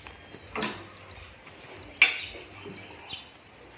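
Kitchen utensils being handled by a wok: a soft rustle about a second in, then one sharp knock with a short ring about two seconds in. Faint bird chirps in the background throughout.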